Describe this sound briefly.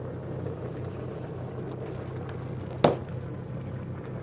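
Occasional light clinks of kitchen utensils and dishes over a steady low hum.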